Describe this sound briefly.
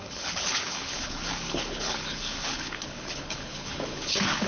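New car tyres being handled in a van's cargo area.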